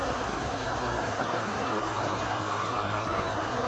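Computerized gantry quilting machine running steadily, its needle head stitching through a filled quilt.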